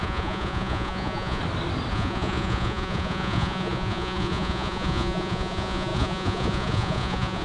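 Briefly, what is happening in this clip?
10¼-inch gauge miniature steam train, locomotive and passenger carriages, running along the track with a steady rumble.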